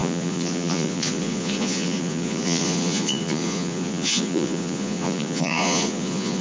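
Scattered light metallic clicks and taps of a rear disc brake caliper and pads being handled and fitted over the disc. There is one louder, brief sound a little before six seconds in.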